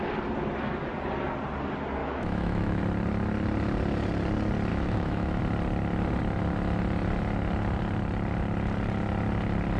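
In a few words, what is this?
motorcycle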